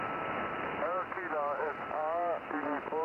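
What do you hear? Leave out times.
Yaesu HF transceiver's receiver on the 40 m band giving steady static hiss, cut off above about 3 kHz by the single-sideband filter.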